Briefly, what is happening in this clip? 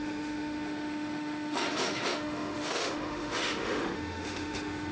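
Sharp metal clunks and knocks from hands working at a metal lathe's headstock, over a steady hum.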